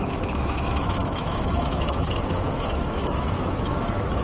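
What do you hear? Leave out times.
Steady outdoor city background noise, an even hiss over a low rumble, with no single event standing out.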